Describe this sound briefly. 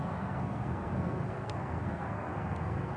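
A steady low mechanical hum, like a distant engine, over outdoor background noise, with a few faint clicks.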